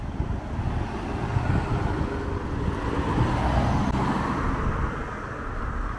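A car passing by, its engine and tyre noise swelling to a peak about four seconds in and then fading, over a steady low rumble of wind on the microphone.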